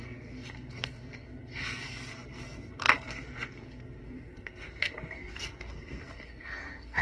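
Pages of a large picture book being turned by hand: soft paper rustling and scraping, with a sharp tap a little over two and a half seconds in and a few fainter ticks after it.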